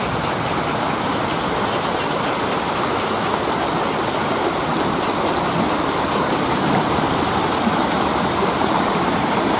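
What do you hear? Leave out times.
Water running steadily down a small irrigation ditch: an even, unbroken rushing.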